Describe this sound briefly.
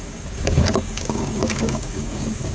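Reciprocating saw (Sawzall) cutting through a tree limb.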